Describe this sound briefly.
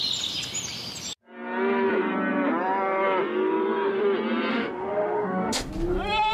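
A run of separate animal calls, one clip after another.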